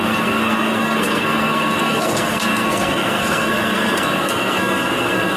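Wall-mounted air conditioner indoor unit running, its fan blowing a steady stream of air with a low hum, its clogged filter freshly cleaned. A light click comes about two and a half seconds in.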